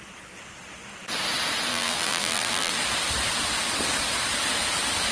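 Steady rushing of running water, cutting in abruptly about a second in after a faint hiss.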